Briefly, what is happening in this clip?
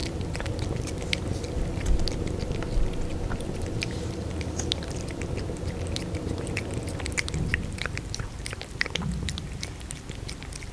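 A tabby cat licking and smacking at a lickable treat squeezed from a tube, a quick, uneven run of small clicks throughout.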